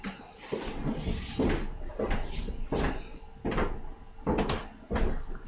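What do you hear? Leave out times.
Someone puffing on a 1950s Kaywoodie briar pipe.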